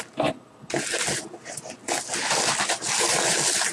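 Plastic mailer bags rustling and crinkling as they are handled. There is a short burst about a second in and a longer stretch from about two seconds until near the end.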